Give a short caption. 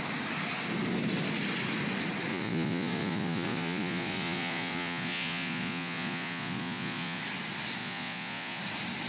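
Steady hiss of rain in a thunderstorm.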